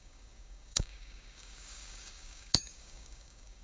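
Metal cigarette lighter being worked: two sharp metallic clinks about a second and three-quarters apart, with a faint hiss between them. The second clink rings briefly.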